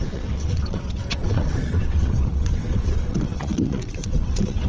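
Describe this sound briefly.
Steady low rumble of wind and water around a small boat at sea, with scattered clicks and knocks as a fishing reel is cranked on a hooked fish.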